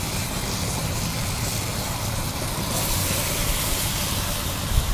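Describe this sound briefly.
Baby back ribs sizzling on foil on a gas grill.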